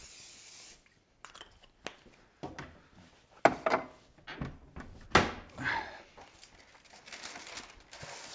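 Aerosol pan spray hissing onto a metal sheet pan for about a second, then a series of knocks and clunks as the can is put away and a cupboard door is handled. Near the end, paper rustles as parchment paper is pulled from its box.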